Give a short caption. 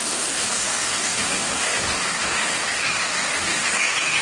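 Gilbert HO model steam locomotives running on track.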